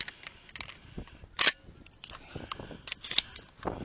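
Irregular sharp clicks and knocks close to the microphone, the loudest about one and a half seconds in.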